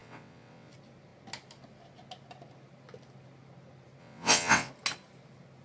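Light kitchen handling on a countertop: faint ticks, then a quick cluster of sharp clicks and clinks about four seconds in as a skewered mango is set into a clear cup and a hand lime squeezer is picked up, over a low steady hum.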